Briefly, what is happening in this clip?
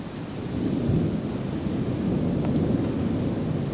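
Severe thunderstorm: heavy rain pouring steadily.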